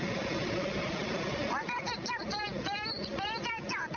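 Voice-disguised, pitch-shifted speech from a recorded phone call. A steady rushing background noise fills the first second and a half, then quick, high-pitched altered speech comes in from about two seconds on.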